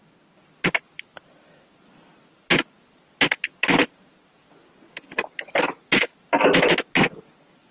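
Computer keyboard being typed on: single keystrokes and small clusters with pauses between them, coming faster in a short run of keys near the end.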